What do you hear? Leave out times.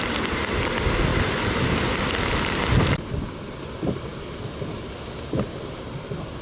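Hurricane wind and rain: a steady, dense noise of wind-driven rain, with low gusts rumbling on the microphone.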